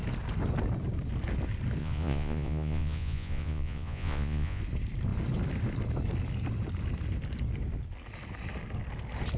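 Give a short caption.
Wind rumbling on an action camera's microphone during a fast mountain bike descent, with the tyres running over dirt and the bike clattering often over roots and rocks.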